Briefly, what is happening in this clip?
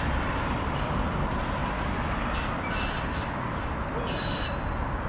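Rail wheels squealing.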